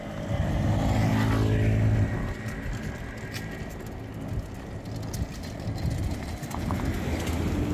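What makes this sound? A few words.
car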